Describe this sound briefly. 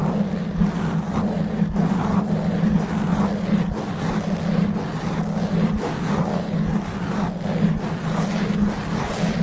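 Long natural fingernails scratching fast and roughly on a foam microphone windscreen, right on the mic: a dense, continuous scratching with a steady low rumble underneath.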